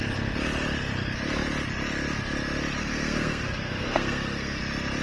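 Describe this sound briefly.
Dirt bike being ridden, its motor running with a pitch that shifts as the throttle changes.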